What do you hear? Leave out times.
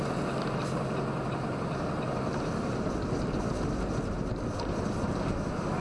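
Steady drone of a semi truck running at highway speed, heard from inside the cab: the hum of its 625 hp Caterpillar diesel engine mixed with road and tyre noise.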